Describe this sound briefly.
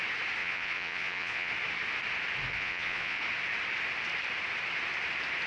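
Steady rain falling on wet brick paving and tree leaves: a dense, even hiss.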